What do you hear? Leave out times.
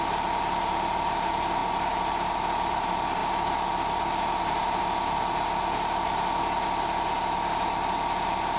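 Spray-painting equipment running loud and steady: a constant machine whine under the hiss of the paint spray gun.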